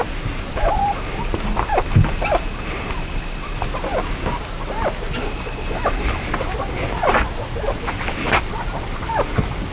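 Chickens clucking softly in short, scattered, faint notes, over a steady faint high-pitched tone.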